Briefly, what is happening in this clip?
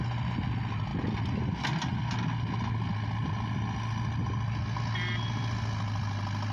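JCB 3DX backhoe loader's diesel engine running steadily while the front loader bucket pushes earth and debris.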